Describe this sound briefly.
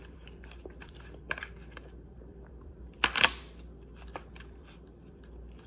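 Small clear plastic cup and its snap-on lid handled while a plastic chopstick pokes inside to get a gummy candy out: scattered light clicks and taps.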